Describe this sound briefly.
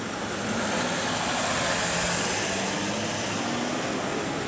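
Road noise of vehicles driving past on a wet street.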